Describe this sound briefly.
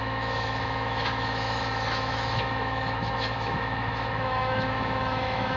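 Brick delivery lorry's diesel engine running steadily to power its truck-mounted crane, with several steady tones over the drone and a few faint clicks as the crane works.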